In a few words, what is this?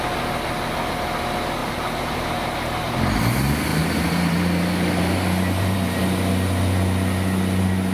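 diesel train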